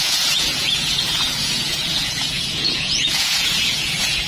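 Leaves and branches rustling in two short swishes, one right at the start and another about three seconds later, with faint bird chirps in between.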